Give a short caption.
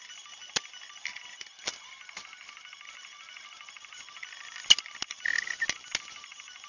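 Sped-up sound of pencil drawing on paper: a high, scratchy chatter with sharp clicks and ticks scattered through it.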